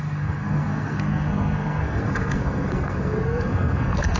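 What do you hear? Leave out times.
Honda Motocompacto electric scooter being ridden on cracked asphalt: a steady low motor hum over the rolling noise of its small solid tires.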